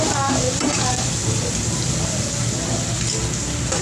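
Hot oil sizzling steadily in a wok as carrot-and-egg fritters fry. A couple of sharp clicks of metal tongs against the pan come a little under a second in, with lighter ticks later.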